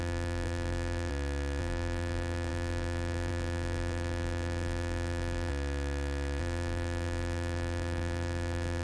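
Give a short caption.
Steady, unchanging low hum with many overtones, the same level and pitch throughout with no breaks or other events.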